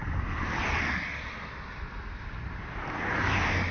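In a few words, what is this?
road traffic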